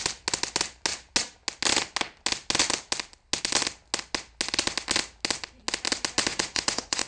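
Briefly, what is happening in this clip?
Crackling Thumbs of Fury, a 1.4G consumer ground firework, crackling.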